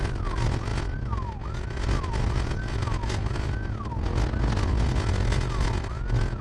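Police siren in a fast yelp, each cycle a quick rise and a slower fall in pitch, repeating about one and a half times a second over the steady low rumble of the patrol car's engine and tyres at pursuit speed.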